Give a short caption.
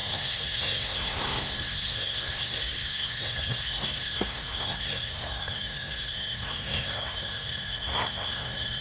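Steady, high-pitched drone of an insect chorus, with a few faint clicks over it.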